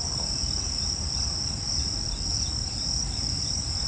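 A steady chorus of insects chirring shrilly at two high pitches, with a faint pulsing, over a low steady rumble.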